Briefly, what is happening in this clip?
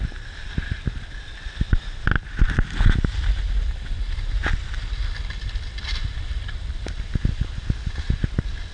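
Skis sliding up a packed-snow drag-lift track, a steady scraping hiss over a low rumble.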